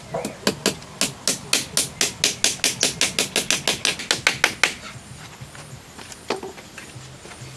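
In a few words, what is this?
tool strikes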